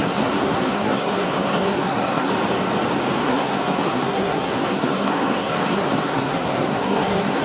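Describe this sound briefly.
Rice mill machinery running: a loud, steady whirring noise of motors with grain pouring.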